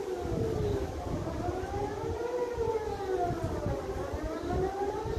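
Distant outdoor tornado warning siren sounding during its monthly test, a wail whose pitch rises and falls in slow overlapping arcs every few seconds.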